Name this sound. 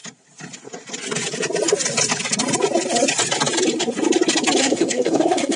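pigeon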